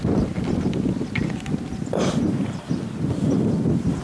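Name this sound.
extension cable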